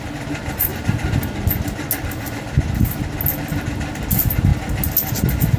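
Peso coins clinking faintly as they are slid and counted by hand on a cloth-covered surface, with a few soft low knocks and a low background hum.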